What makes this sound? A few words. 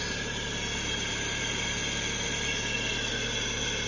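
car engine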